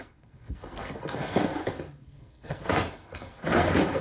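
A few short knocks and rustles, about four over the span, the loudest near the end, as a person moves about close to the microphone.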